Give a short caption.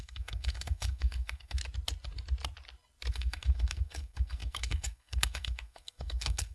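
Typing on a computer keyboard: a fast, steady run of keystrokes broken by short pauses.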